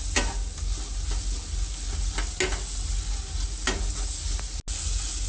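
Onion and spice masala sizzling in oil in a non-stick kadai while a spatula stirs and scrapes through it, with a few sharp taps of the spatula against the pan. The spices are being fried down (kasha) until they are cooked through.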